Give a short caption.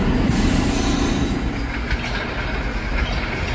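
New York City subway train running past on the rails, its sound fading.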